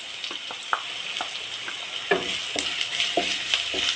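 Oil sizzling in a non-stick kadai as chopped ginger is added to frying curry leaves, garlic and chillies and stirred with a wooden spatula. The spatula knocks and scrapes against the pan about ten times, at irregular intervals, over a steady hiss of frying.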